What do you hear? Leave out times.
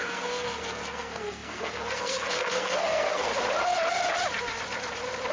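Electric RC tunnel-hull boat running at speed on 4S: its 1500 kV inrunner motor and propeller give a whine that rises and falls as the throttle is worked.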